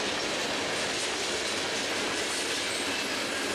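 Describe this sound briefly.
Freight train cars rolling steadily past at close range: a continuous rumble and rattle of steel wheels on rail, with a thin high wheel squeal over it.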